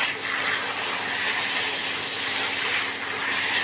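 Minced pork stir-fry with curry paste and holy basil sizzling in a nonstick wok as it is stirred with a spatula: a loud, steady hiss that swells and eases with the stirring.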